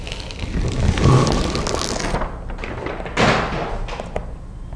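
Paper backing being peeled off the pressure-sensitive adhesive of a traction mat and crinkling as it comes away, loudest around one and a half seconds in, with a second shorter rustle about three seconds in.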